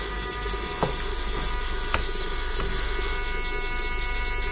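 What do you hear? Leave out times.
Micro RC crawler's N20 geared motor, a custom 105 rpm unit, whining steadily as the truck crawls over rocks.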